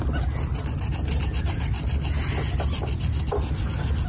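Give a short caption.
Close handling noise: a tufted capuchin's hands rubbing and scratching at a person's fingers near the microphone, with rapid fine ticks and a few faint short chirps over a steady low rumble.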